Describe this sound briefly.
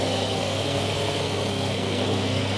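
Miele S7 upright vacuum cleaner running steadily as it is pushed over carpet, its motor and brushroll picking up fluff and debris.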